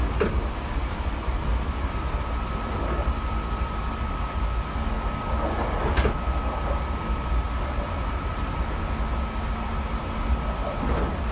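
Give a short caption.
Hankyu 3300-series commuter train running, heard from inside the car: a steady low rumble with scattered sharp clicks from the wheels over the track.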